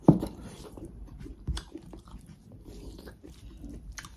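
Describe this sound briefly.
A person eating rice and chicken curry by hand, close to the microphone: chewing, biting and wet mouth sounds in irregular bursts.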